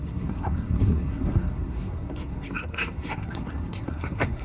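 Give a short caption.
Mallard ducks and other waterfowl calling with many short quacks and honks while they feed.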